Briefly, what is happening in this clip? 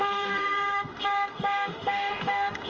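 Many car horns honking at once from a slow convoy of cars, long held blasts at several different pitches overlapping and starting and stopping throughout.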